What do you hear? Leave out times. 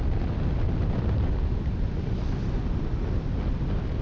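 Wind buffeting the microphone of a moving vehicle, a loud steady rumble with road and engine noise under it.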